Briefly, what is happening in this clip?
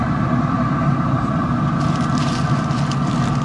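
A steady machine hum with several held tones throughout. Over it, parchment-paper packets crinkle as they are lifted and set on a metal grill grate, in two stretches mid-way.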